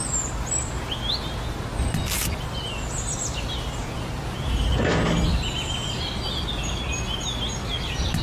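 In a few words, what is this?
toy tractor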